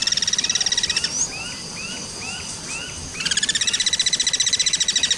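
Rapid, high-pitched pulsed trills from a calling animal, twice, with a run of short rising chirps, about three a second, in the gap between them.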